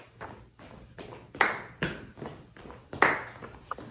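Shoes stepping and tapping on a hardwood floor as two people dance a grapevine step: a run of short knocks, with the sharpest about every second and a half and lighter steps between.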